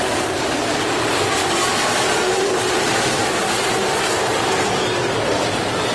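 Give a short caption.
Dirt-track Sport Modified race cars' V8 engines running on the oval, a loud, steady drone with no breaks.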